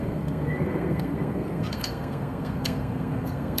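A glass straw lightly clinking against a drinking glass of iced coffee a few times, faint, over a low steady room hum.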